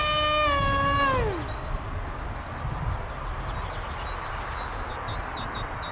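Distant buzzing whine of an RC foam jet's electric motor and propeller in flight. It rises a little in pitch, then slides down and dies away about a second in as the throttle is cut. After that only a low background rumble remains.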